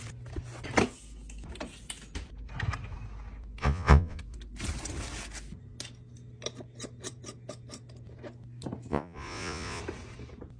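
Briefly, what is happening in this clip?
Plastic food-storage containers and glass spice jars being handled and set down: a string of thunks, knocks and clicks, with a low steady hum underneath.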